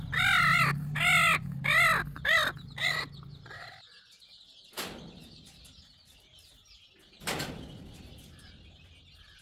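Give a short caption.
Chicks peeping rapidly and continuously.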